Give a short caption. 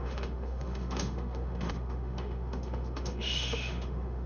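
Light plastic clicks and knocks as a mini projector is handled and fixed onto a tripod's mount.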